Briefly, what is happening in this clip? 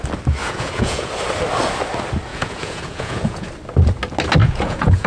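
Footsteps of a hiker on a forest trail, with rustling and crunching underfoot.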